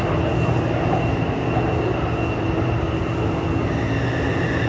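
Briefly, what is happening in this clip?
Taipei Metro train heard from inside the passenger car while running at speed: a steady rumble of wheels on rail with a constant electric whine.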